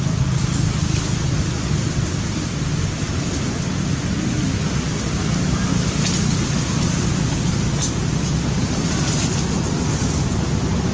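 Steady low rumbling background noise, with a couple of faint clicks about six and eight seconds in.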